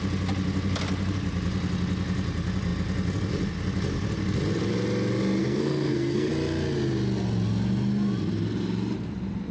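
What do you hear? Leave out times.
Yamaha R1 sportbike's inline-four engine.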